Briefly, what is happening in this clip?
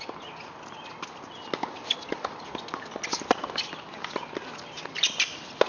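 Tennis doubles rally on an outdoor hard court: the ball is struck by rackets and bounces, with sharp irregular knocks, while players' shoes patter and scuff on the court surface.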